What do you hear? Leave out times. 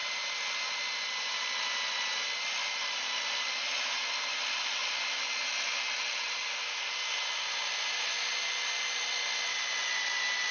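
Kor-it K-806 electric core drill's 1500-watt motor running steadily on its stand, the core bit cutting into a concrete slab. A steady high-pitched whine throughout.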